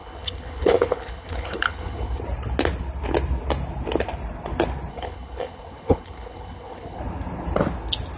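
Small plastic Shopkins toys being rummaged and handled, making a run of light clicks and clacks. The loudest clacks come about half a second in, around two and a half seconds in and near the end.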